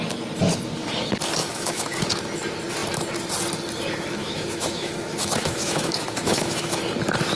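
Hands handling a squishy foam toy and plush toys in a bag: irregular soft taps, clicks and rustles, over a faint steady hum.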